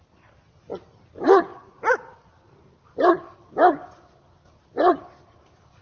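German shepherd dog barking: six loud barks in uneven spacing, the first a shorter, weaker one about a second in.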